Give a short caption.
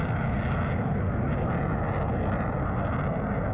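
Mitsubishi F-2 fighter flying past, its single F110 turbofan loud and steady, with a hiss that sweeps and shifts in pitch.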